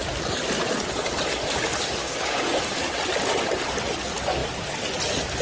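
Small sea waves lapping and washing against the rocks at the water's edge, a steady wash with a few slightly louder splashes.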